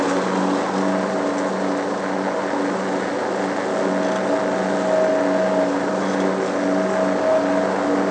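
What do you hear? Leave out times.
Lawn mower engine running steadily at an even speed while mowing grass.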